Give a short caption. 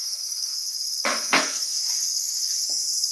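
Steady high-pitched chorus of insects, cicadas or crickets, with food and dishes being handled over it: rustling of baking paper and several sharp knocks and clinks of a plate and glass set on a wooden table.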